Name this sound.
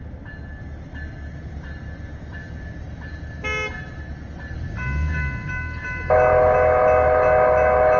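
train horn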